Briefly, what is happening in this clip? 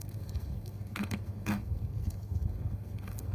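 Guinea pigs nibbling and chewing a soft fruit treat: faint small crunching and ticking sounds, with a few sharper clicks scattered through.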